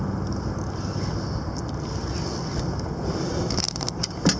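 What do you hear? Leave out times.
Steady wind and water noise on an open boat.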